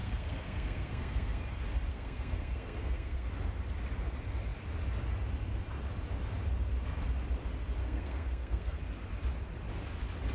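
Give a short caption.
Autorack freight cars of a long train rolling past on steel wheels: a steady, deep rumble of wheels on rail with occasional clicks.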